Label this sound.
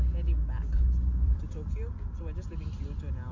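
vehicle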